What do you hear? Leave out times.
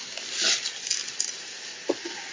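Scattered light rustles and sharp clicks.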